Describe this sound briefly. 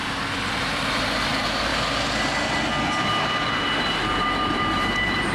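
A lorry passes with a rumble.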